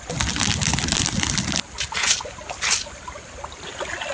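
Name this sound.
water splashing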